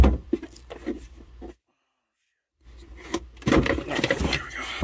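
Plastic fuse box cover in a car's trunk being handled and unclipped: a sharp knock just after the start, then scattered plastic clicks and rattles, heaviest in the second half. About a second of total silence falls in the middle.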